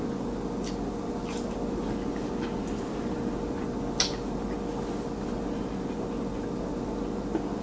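Chewing French fries with closed-mouth eating sounds and a few short mouth clicks, the sharpest about three and a half seconds in, over a steady low hum.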